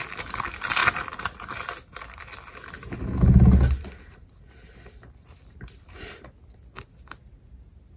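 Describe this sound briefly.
Crinkling and rustling of plastic packaging, as a card sleeve is taken out and handled.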